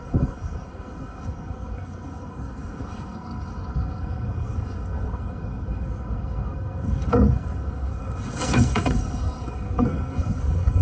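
Low steady wind-and-water rumble in an aluminium canoe, with a few sharp knocks and clicks about two-thirds of the way in, the loudest near the end, as fishing gear and the boat are handled.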